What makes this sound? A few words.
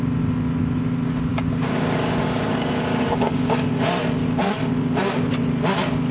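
chainsaw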